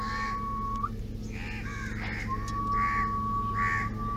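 Crows cawing over and over, about five short calls spaced roughly half a second to a second apart. Underneath runs a steady high whine that stops about a second in and comes back a second and a half later, over a steady low hum.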